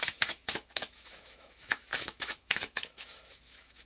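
A deck of tarot cards shuffled by hand: a quick run of crisp card snaps and flicks that thins out after about three seconds.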